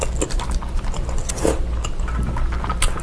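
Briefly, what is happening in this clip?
Close-miked chewing of spicy noodles topped with crunchy seasoned cucumber, with irregular wet mouth smacks and crunches.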